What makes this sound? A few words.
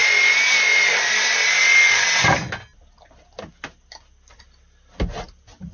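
circular saw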